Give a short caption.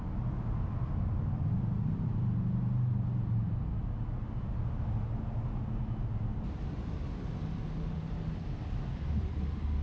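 Road traffic on a wet city street: a steady engine hum from passing and idling vehicles.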